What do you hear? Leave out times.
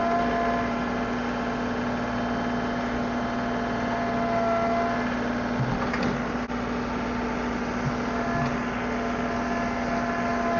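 John Deere 2038R compact tractor's diesel engine running steadily under work, with a steady whine that strengthens at times as the front loader moves.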